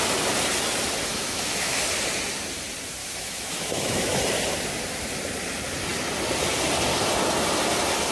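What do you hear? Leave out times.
Small sea waves washing up onto a sandy beach and draining back, a steady surf wash that swells and eases as each wave comes in.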